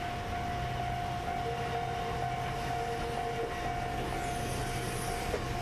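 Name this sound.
crossing bell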